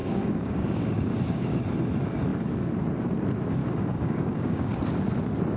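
Wind buffeting the microphone over water washing beside a boat's hull: a steady low rumble.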